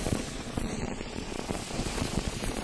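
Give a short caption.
Skewered marshmallows burning over a flame.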